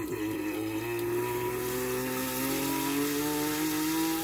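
Sink tap running into a glass, with a steady droning hum from the tap valve or its pipes that slowly rises in pitch over the hiss of the water.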